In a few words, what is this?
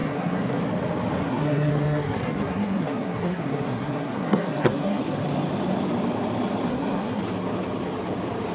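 car interior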